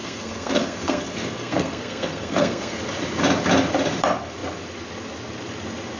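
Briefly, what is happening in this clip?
Spatula stirring and scraping a tomato-onion masala sizzling in a non-stick frying pan, with many quick knocks of the spatula against the pan.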